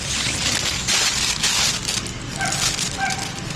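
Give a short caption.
Plastic mailer bag crinkling and tearing as it is opened by hand.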